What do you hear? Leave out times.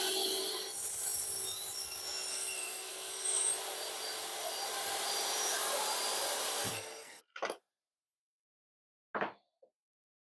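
Table saw running as a crosscut sled carries a small wooden block through the blade for a 45-degree cut.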